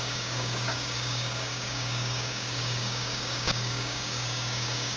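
Two gas torches, a TurboTorch and a second hand-held torch, burning steadily on a crucible to melt silver: an even rushing hiss with a low hum under it. One short sharp click about three and a half seconds in.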